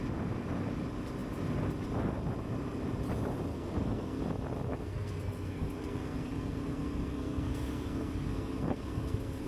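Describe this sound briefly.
Adventure motorcycle engine running while riding, its note shifting in pitch several times.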